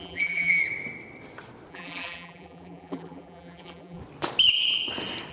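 Three short, steady, high whistle tones, each about a second long: one at the start, a lower one about half a second in, and another about four and a half seconds in. The first and last each open with a sharp smack.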